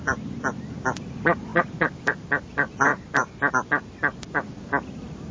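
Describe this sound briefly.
Adult Egyptian goose calling.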